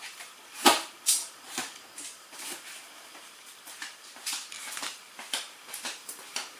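Scattered light clicks and taps at an uneven pace, with a sharper knock about half a second in.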